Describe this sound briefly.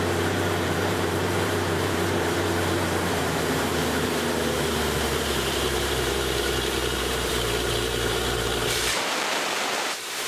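Truck-mounted borewell drilling rig's engine running steadily.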